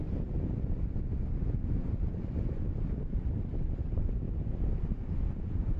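Wind buffeting the microphone in a heavy, unsteady low rumble, over sea waves washing and breaking against shore rocks.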